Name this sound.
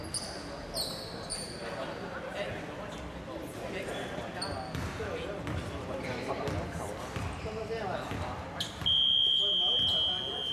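buzzer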